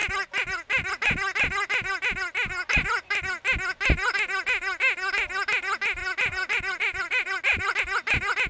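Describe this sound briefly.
A pink rubber squeaky dog toy squeezed by hand over and over, giving a fast, continuous run of high squeaks that waver up and down in pitch.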